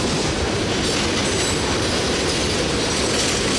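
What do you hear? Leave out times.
Coal cars of a long freight train rolling past close by: a steady loud rumble and clatter of steel wheels on rail, with faint high wheel squeals now and then.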